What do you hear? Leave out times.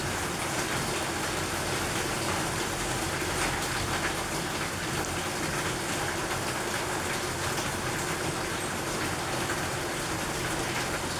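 Heavy rain pouring down, a steady dense hiss of drops.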